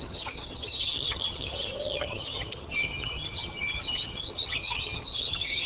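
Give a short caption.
Small songbirds chirping and trilling, several at once, in quick overlapping phrases.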